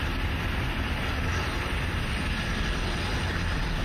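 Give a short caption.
Freight train's container wagons rolling past, a steady rumble of wheels on rail, with wind noise on the microphone.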